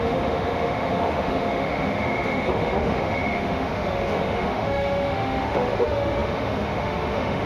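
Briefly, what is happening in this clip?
Diesel railcar running steadily along the track, heard from the driver's cab: a continuous engine drone and wheel-on-rail rumble.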